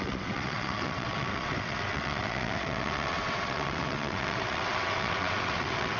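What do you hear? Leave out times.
Diesel engine of a heavy wheel loader running steadily as it drives over the sand, with a whine above the engine note.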